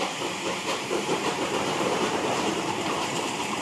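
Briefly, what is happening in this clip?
Steam locomotive 34072 '257 Squadron', a Bulleid Battle of Britain class 4-6-2, drawing nearer and passing close.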